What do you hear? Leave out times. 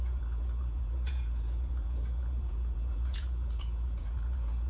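Small eating sounds over a steady low hum: a metal spoon scraping and clicking on a ceramic plate and chewing, in scattered short clicks.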